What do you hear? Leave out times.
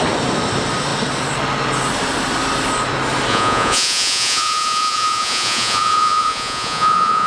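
Cat 972M wheel loader's diesel engine running.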